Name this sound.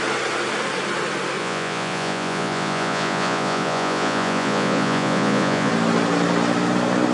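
truck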